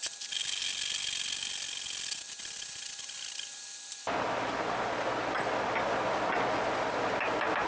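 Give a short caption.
Hand work on a small piece of wood at a workbench.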